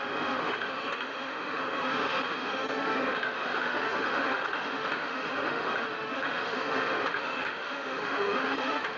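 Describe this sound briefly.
Autorack freight cars rolling past: a steady noise of steel wheels on rail, with a few faint clicks scattered through it.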